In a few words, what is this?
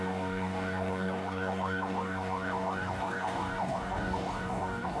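siren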